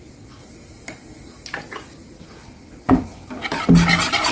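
A sharp knock about three seconds in, then a wire whisk starts beating thin pancake batter in a plastic mixing bowl: fast, continuous rattling and sloshing.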